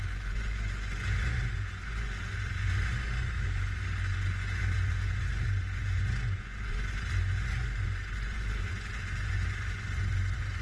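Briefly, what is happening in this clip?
Engine of a small dirt-track race car idling steadily while the car sits still, heard from a camera mounted on board.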